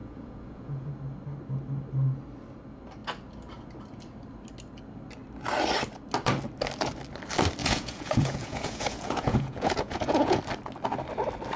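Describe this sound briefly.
A trading-card hobby box being unwrapped and opened by hand.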